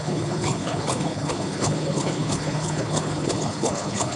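Tailor's shears cutting through cloth: a steady run of short, crisp snips, about three a second.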